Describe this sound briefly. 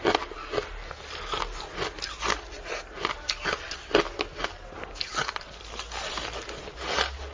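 Close-miked crunching as hard-packed shaved ice is bitten and chewed.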